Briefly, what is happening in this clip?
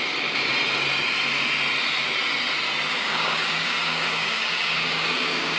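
HO-scale model of the CC 70002 diesel locomotive, a twin-motor model with a sound decoder, running along the track.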